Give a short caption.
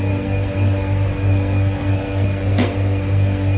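Steady low hum of a running machine.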